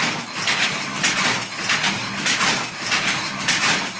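Michio Suzuki's wooden loom working, its parts clacking in a steady rhythm a little under two clacks a second over a low hum.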